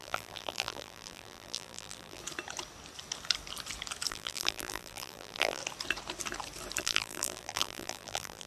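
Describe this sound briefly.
A dog crunching and chewing beef dry kibble mixed with pieces of sweet potato and bell pepper, close to the microphone: a steady run of irregular crunches and clicks.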